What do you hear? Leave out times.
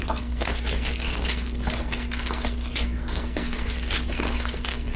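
Small plastic zip-lock bags of diamond-painting drills being picked up and shuffled, crinkling irregularly with many quick rustles.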